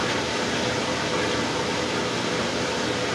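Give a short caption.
Washing machine with water pouring into its drum and churning, a steady rushing hiss over a steady hum.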